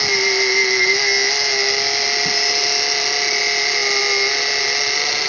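Small Aldi benchtop bandsaw running with a steady whine while its blade cuts a circle out of a glued-up hardwood panel.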